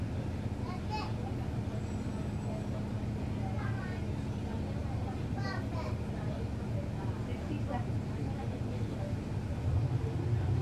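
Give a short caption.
Cummins ISL9 diesel engine of a 2011 NABI 416.15 transit bus running at a steady pace, heard from on board as a low hum, with brief voices of people on the bus.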